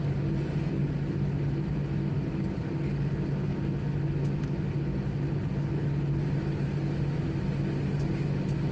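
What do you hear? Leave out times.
Airbus A320-214 taxiing on its CFM56-5B engines at low power, heard inside the cabin as a steady low hum that does not change.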